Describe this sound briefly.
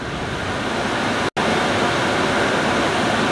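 Loud, steady roar of heavy industrial machinery on an offshore oil platform.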